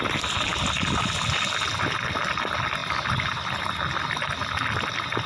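Goat-head broth bubbling steadily as it cooks in a metal pot, a continuous watery simmer with many small pops from the bubbles breaking at the surface.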